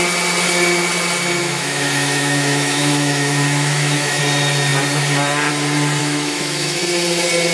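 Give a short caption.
DeWalt random orbital sander spinning up and running, sanding teak stair treads and sideboards. Its steady whirring hum drops and rises in pitch a few times as it is pressed onto and eased off the wood.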